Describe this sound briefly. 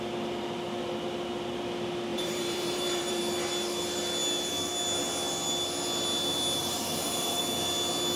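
Cabinet table saw running.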